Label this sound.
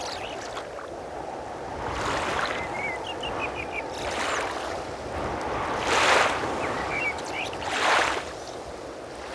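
water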